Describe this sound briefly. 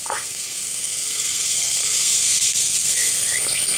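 Steady high-pitched buzz of insects.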